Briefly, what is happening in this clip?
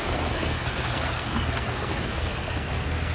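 A small river flowing with a steady rushing sound.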